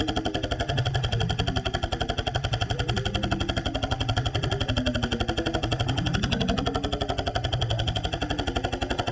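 BR45 45-lb hydraulic jackhammer running underwater, hammering steadily at a very rapid rate as it chips concrete.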